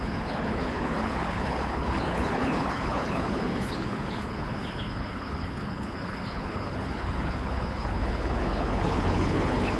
賓朗村, Beinan Township - Small village
Birdsong, Traffic Sound
Zoom H2n MS +XY
Taitung County, Taiwan, 7 September, 06:59